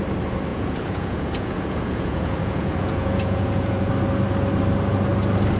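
Heavy truck's diesel engine running steadily under way, heard from inside the cab as a low drone, growing gradually louder.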